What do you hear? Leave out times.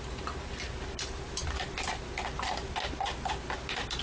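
Spoon clicking and scraping against a clear plastic takeout bowl of shaved ice in quick, irregular taps.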